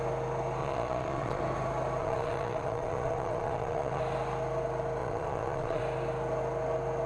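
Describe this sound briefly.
High-pressure drain jetter running steadily: a constant engine-and-pump drone with a held higher tone, as its hose clears a blocked sewer drain.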